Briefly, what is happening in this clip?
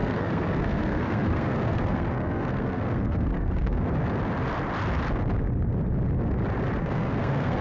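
Wind rushing loudly over the onboard camera of an RC sailplane in gliding flight.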